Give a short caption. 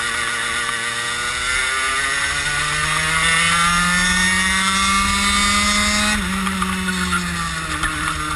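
Kart engine heard from onboard at speed.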